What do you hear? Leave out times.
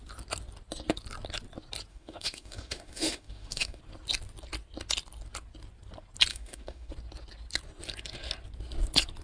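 Close-up chewing of crispy fried carp and rice, with a steady run of short, sharp crunches and mouth clicks.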